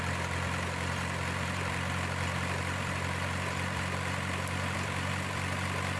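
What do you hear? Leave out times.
Heavy diesel truck engine sound.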